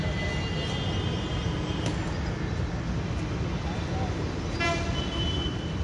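Steady low traffic rumble with a short vehicle horn toot just before five seconds in. A shout is heard at the very start, and a badminton racket smacks the shuttlecock about two seconds in.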